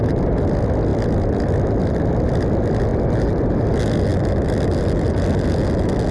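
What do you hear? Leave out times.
Motorcycle riding at road speed: a steady engine note with strong wind rush over the microphone.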